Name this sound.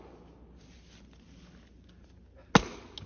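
axe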